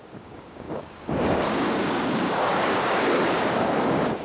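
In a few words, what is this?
wind noise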